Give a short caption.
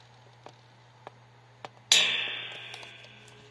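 Hard plastic of a collapsible telescoping stool being handled: scattered clicks and rattles.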